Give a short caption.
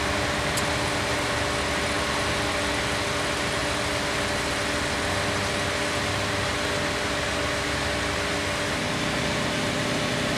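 Parade vehicles' engines running steadily, a fire engine and a pickup towing a float among them.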